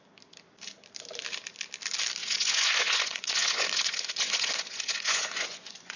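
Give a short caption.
Clear plastic packaging crinkling and tearing as it is opened and handled, in two long loud bouts.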